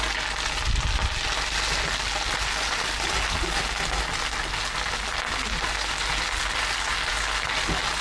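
Minced beef searing in hot oil in a skillet over the highest heat: a steady sizzle with scattered crackles, at the browning stage. A spatula stirs and turns the mince through it.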